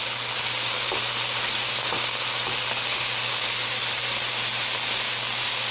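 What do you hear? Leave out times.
Ground beef sizzling steadily as it browns in a skillet.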